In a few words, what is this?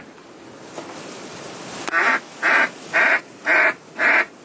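duck call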